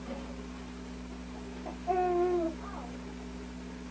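A voice makes one short held 'ooh' about two seconds in, dipping at its end, then a softer brief sound follows. A steady low hum runs underneath.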